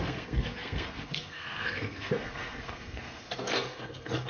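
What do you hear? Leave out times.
Indoor footsteps and rustling handling noise from a hand-held phone camera while someone moves quickly through a house.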